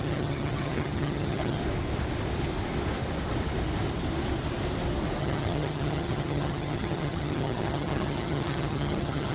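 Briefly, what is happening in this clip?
Waterfall pouring into a rock pool, heard close to the churning water: a steady, unbroken rush of water.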